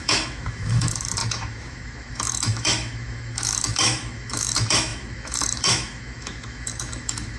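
Ratchet wrench clicking in short back-and-forth strokes, about one a second, as it tightens a nylon locking nut onto a parking brake cable's threaded end. The nut is the wrong thread pitch (10 mm × 1.5 on a 10 mm × 1.25 thread), so it is binding and damaging the threads.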